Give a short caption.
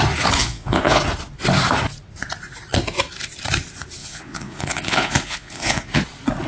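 Cardboard product box being opened by hand and its paper instruction booklet and cards pulled out and handled: irregular scrapes, rustles and small clicks of cardboard and paper.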